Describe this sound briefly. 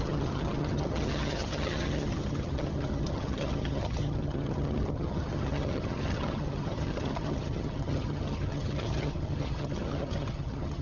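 Wind buffeting a helmet or chest camera's microphone while snowboarding downhill, with the board sliding and scraping over snow.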